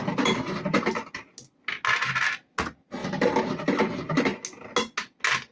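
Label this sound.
coin payout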